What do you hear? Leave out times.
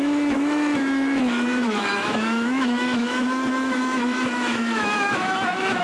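Vitamix blender running at speed, liquefying chunks of aloe vera and prickly pear cactus in orange juice.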